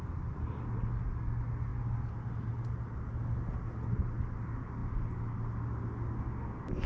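Steady low outdoor background rumble picked up by a phone microphone, with a few handling knocks about a second before the end.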